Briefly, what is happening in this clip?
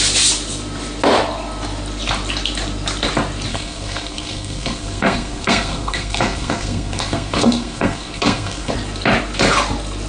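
Cooking sounds at a pan of pie filling.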